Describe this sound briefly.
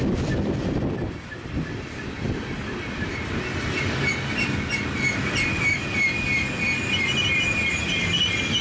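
Freight train cars rolling past with a steady rumble and clickety-clack of the wheels on the rail joints.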